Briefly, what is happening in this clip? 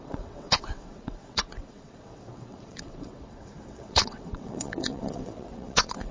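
ASMR mouth sounds made right at a small microphone held against the lips: irregular wet clicks and pops, four of them sharp and loud, with softer smacks and tongue ticks between.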